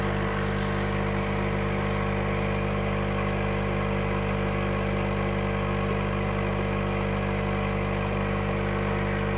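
Steady low electrical hum of an aquarium air pump driving the tank's sponge filters and airstone: an even buzz with a stack of overtones that does not change.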